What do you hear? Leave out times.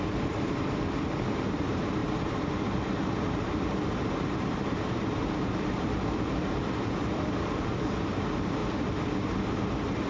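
Steady jet engine drone and rushing airflow inside the cabin of an Airbus A320-200 on descent toward landing, with a faint steady hum in it.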